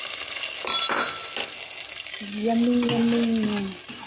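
A hot oil tempering of garlic, dried red chillies and cumin sizzles as it meets a pot of cooked dal, the hiss fading away. A metal ladle stirring it in clinks against the pot a few times, and a voice hums briefly about halfway through.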